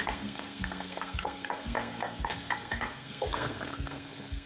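Finely diced onion sizzling in melted butter in a hot metal saucepan as it is scraped in and stirred with a silicone spatula, with irregular sharp crackles and pops.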